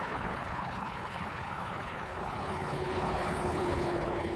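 Road traffic noise: a steady hum of vehicles passing on a multi-lane road, swelling slightly as one goes by about three and a half seconds in.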